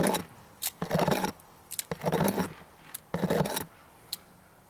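A messy water dish being scrubbed or scraped out: four scraping strokes about a second apart, followed by one light click.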